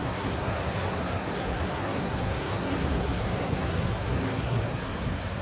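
Pacific Ocean surf washing over a rocky shoreline: a steady, even wash of breaking waves and foam.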